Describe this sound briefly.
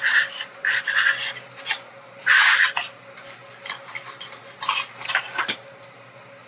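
Trading cards and a small cardboard slide-out box being handled on a table: scattered light clicks, scrapes and rustles.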